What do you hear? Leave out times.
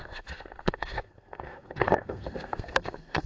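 Scuba diver breathing through a regulator.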